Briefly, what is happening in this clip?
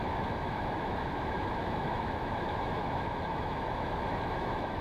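Shallow river rapids rushing over rocks, a loud steady roar of water.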